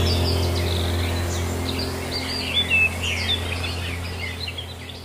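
Small birds chirping and twittering in short, high, quick notes over a steady low hum, the whole sound fading away toward the end.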